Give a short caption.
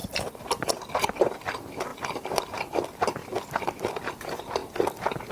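A person chewing and biting into black tiger shrimp close to the microphone: crunching with a dense run of small, irregular clicking mouth sounds.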